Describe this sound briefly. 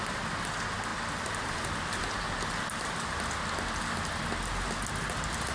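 Steady hiss of wet snow falling outside, with scattered light ticks of drops hitting surfaces.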